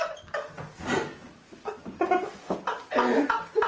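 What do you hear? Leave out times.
Several people laughing in short bursts, with a little talk mixed in.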